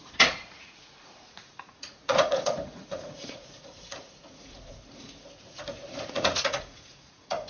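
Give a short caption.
Screwdriver working the rear screws out of a Dell OptiPlex 7070 small-form-factor steel case: scattered metal clicks, scrapes and small clinks with quiet gaps between.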